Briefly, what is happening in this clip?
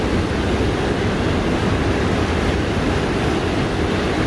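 Swollen Mantaro River rushing through rapids over rocks: a loud, steady, even roar of fast water.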